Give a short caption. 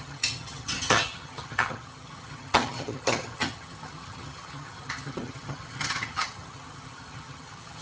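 Kitchen utensils clattering: a spoon and a plastic blender jug being handled and knocked together.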